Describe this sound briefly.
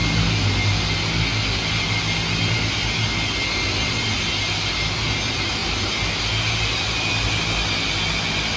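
Two electric orbital polishers running steadily with a continuous drone and whine, buffing polish into car paint: the polishing stage before a ceramic coating.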